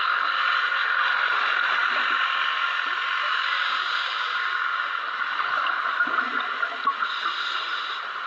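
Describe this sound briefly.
Underwater sound of scuba diving.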